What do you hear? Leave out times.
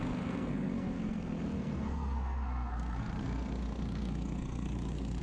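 Briggs & Stratton LO206 four-stroke single-cylinder kart engines at racing speed, heard onboard from close behind another kart. The engine pitch climbs and falls repeatedly with speed through the corners.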